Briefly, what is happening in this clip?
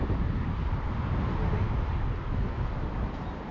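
Steady city street traffic noise.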